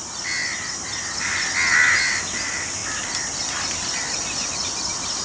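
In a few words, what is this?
bird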